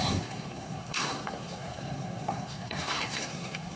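Wooden spatula stirring cassava leaves through coconut-milk gravy in a metal wok, with scattered knocks and scrapes against the pan, the loudest about half a second in.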